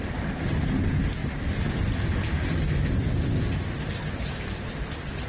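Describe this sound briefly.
Heavy thunderstorm rain pouring steadily, with several low rolls of thunder rumbling through it.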